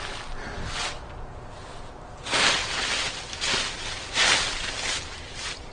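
Footsteps through dry fallen leaves and brush: a few irregular rustling steps, roughly a second apart.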